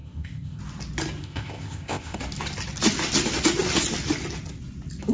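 A person drinking from a plastic bottle: swallowing and crinkling plastic, bunched about two and a half to four seconds in, over a steady low hum.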